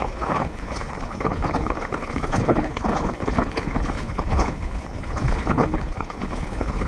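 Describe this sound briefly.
Electric mountain bike descending a rough forest trail at speed: a continuous rumble of wind on the microphone, mixed with the tyres crunching over dirt and stones and many small knocks and rattles from the bike over bumps.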